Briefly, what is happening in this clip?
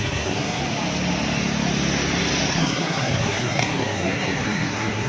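Busy street ambience: steady traffic noise from passing motorcycles and vehicles, mixed with the chatter of a waiting crowd.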